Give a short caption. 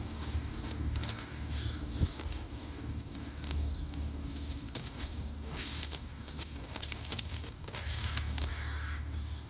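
A whippet rooting and chewing at twigs and dry leaf litter: irregular crackling and snapping clicks, over a steady low rumble. A bird calls a few times in the background.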